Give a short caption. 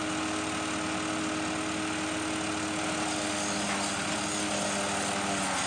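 Tractor-powered fodder baling machine running: a steady engine note with the machine's mechanism turning. The engine note sags briefly a couple of times.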